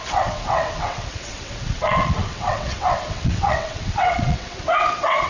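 An animal's short, high-pitched calls, repeated about twice a second with a brief pause about one and a half seconds in, over a few soft low thumps.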